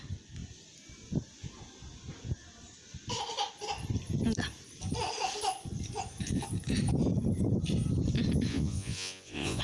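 A toddler's fussing, whimpering cries, short and broken, growing louder in the second half, with laughter near the end.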